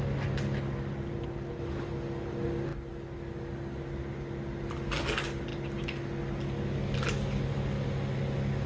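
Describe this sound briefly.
A steady mechanical hum runs throughout, with a few short scratchy clicks on top.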